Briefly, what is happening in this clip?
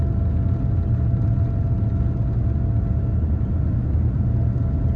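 Boeing 787-9 jet engine and airflow noise heard inside the cabin.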